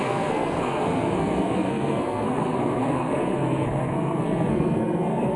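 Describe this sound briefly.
Steady, loud rushing jet noise from the Snowbirds' formation of CT-114 Tutor jets flying overhead.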